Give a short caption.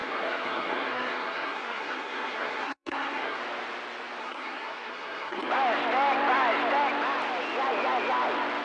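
CB radio receiver hissing with static.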